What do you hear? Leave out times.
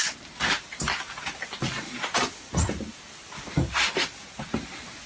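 Irregular knocks, low thumps and rustles from handling as the camera is swung around: about a dozen short, uneven sounds.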